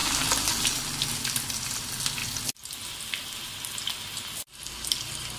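An egg-dipped bread slice sizzling in hot oil in a frying pan, with small crackling pops. The slice has just been flipped, and the sizzle is louder at first. The sound cuts out briefly twice, near the middle and about three-quarters of the way through.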